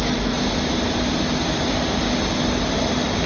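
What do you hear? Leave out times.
A steady machine hum with an even hiss, unchanging throughout.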